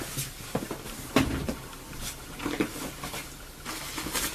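Handling noise as a backpack is picked up and moved about: several short knocks and some rustling, the sharpest knock about one and a half seconds in.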